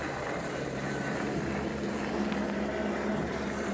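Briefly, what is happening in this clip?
Light helicopter flying low overhead: a steady, loud drone of main rotor and turbine engine.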